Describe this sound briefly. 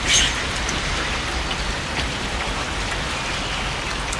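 Steady rain falling, with now and then a single louder drip.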